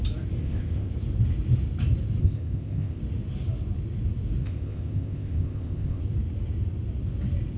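Vande Bharat Express coach running on the rails, heard from inside the coach as a steady low rumble, with a few faint clicks.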